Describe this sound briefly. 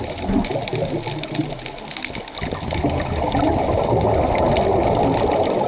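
Underwater, a scuba diver's breathing.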